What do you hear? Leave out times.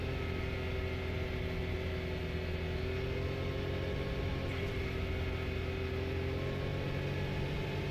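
Can-Am Maverick X3 side-by-side's turbocharged three-cylinder engine running at a steady trail cruise, with tyre noise on gravel.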